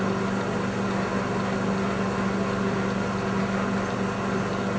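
Steady low electrical mains hum over faint background hiss, with no other events.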